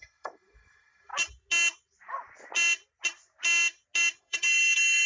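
Car horn sounding in a series of short honks, then held in one long blast near the end, pressed by a dog sitting behind the steering wheel.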